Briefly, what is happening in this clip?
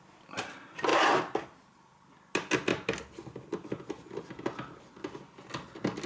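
Hands and a screwdriver working on the plastic case and parts of a Triton Enrich electric shower: scattered clicks, scrapes and knocks of screws and hard plastic.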